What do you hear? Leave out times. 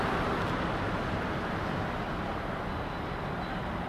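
Heavy truck carrying a railway car drives past and away.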